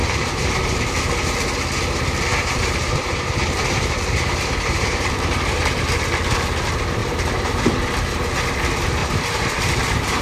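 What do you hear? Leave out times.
A construction machine's engine running steadily, with two brief sharp noises.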